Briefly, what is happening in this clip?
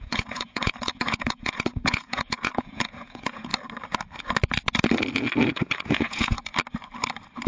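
Fast, irregular knocking and rattling from a GoPro HERO2 strapped to a running dog, the camera jostling against its mount and the dog's body with every stride.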